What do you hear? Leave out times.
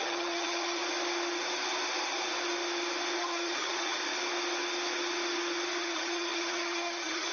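High-speed countertop blender running steadily at full speed, puréeing a thick raw-cake filling of soaked cashews, blueberries and beetroot juice: a steady motor whine over a loud rushing noise.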